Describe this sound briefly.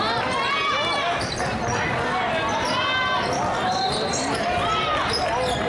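Basketball game sound in a large hall: a ball bouncing on the court, sneakers squeaking and many overlapping voices from players and spectators.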